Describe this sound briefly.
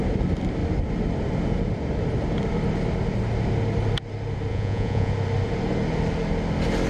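Polaris General XP 1000 side-by-side's twin-cylinder engine running under way, its pitch rising and falling again and again with the throttle over a steady rush of noise.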